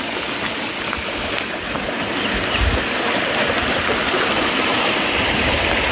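Stream water running steadily, with a few faint clicks.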